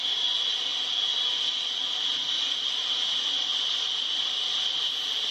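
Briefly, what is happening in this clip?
Freight train of tank cars rolling past, the steady rumble and hiss of steel wheels on the rails, with a strong high-pitched edge.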